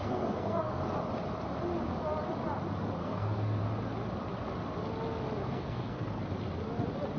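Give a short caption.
Busy street traffic with a bus pulling away, car horns and distant voices.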